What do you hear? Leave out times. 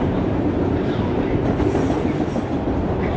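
Freight train of enclosed autorack cars rolling past at close range: a steady rumble and clatter of steel wheels on the rails.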